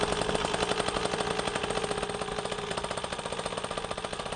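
The small 49cc two-stroke engine of a Gazelle mini dirt bike starts on a pull of the recoil starter with the choke already open. It then runs on at a fast idle with a rapid, even popping.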